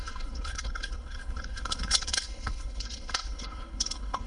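Irregular small metallic clicks and ticks of a screwdriver bit working the screws of a knife handle, with the light knocks of metal parts being handled.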